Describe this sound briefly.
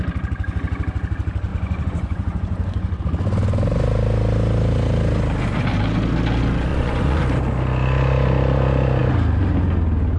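ATV engine idling.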